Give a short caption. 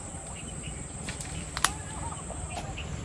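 Insects and birds calling: a steady high insect whine with small repeated chirps and faint warbling calls, over a low steady rumble.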